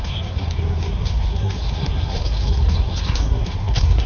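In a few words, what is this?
footsteps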